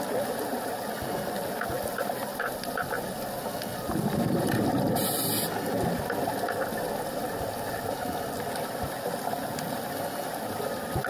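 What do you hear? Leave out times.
Scuba diver breathing through a regulator, heard underwater.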